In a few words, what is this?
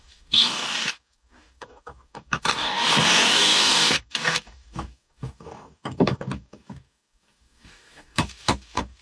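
hammer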